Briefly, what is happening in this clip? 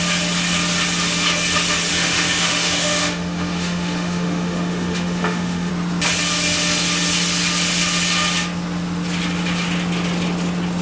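Sawmill machinery running with a steady motor hum.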